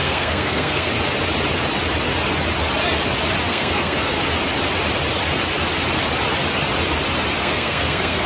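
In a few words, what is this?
waterfall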